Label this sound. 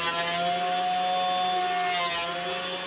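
thickness planer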